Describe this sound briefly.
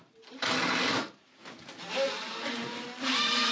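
Cordless drill driving screws into a plywood bulkhead in a string of short bursts.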